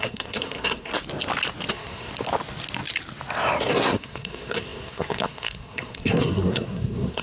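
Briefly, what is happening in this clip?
Close-miked mouth sounds of someone chewing food with a crunch.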